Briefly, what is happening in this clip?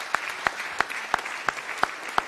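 Audience and stage party applauding steadily.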